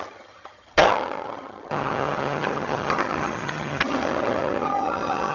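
Skateboard sounds: one sharp, loud slap of a board hitting hard ground about half a second in, with a short ringing tail, then wheels rolling hard over concrete with several sharp clacks of the board popping and landing.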